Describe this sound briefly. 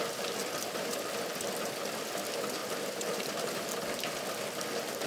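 Steady rain falling on a window and its ledge, with many separate drop ticks over an even hiss.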